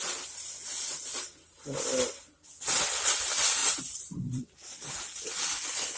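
Rustling, hissing handling noise in several stretches, each about a second long, as someone moves close to the microphone, with two short low mumbles, about two and four and a half seconds in.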